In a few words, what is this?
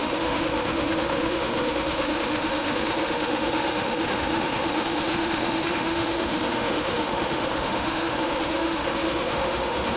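air compressor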